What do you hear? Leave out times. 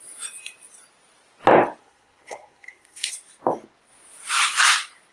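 Workshop handling sounds.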